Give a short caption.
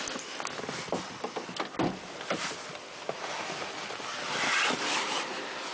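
Scattered clicks and knocks inside a car's cabin.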